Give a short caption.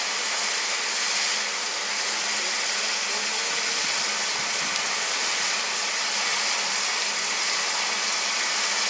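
Steam locomotive 61994 The Great Marquess, a three-cylinder LNER K4 2-6-0, running light engine: a steady hiss of steam with its wheels on the rails.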